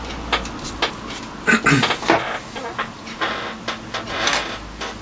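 Small scissors snipping out waterslide decals and being put down on a tabletop: a handful of light clicks and rustles, with the loudest, a sharp clack, about two seconds in.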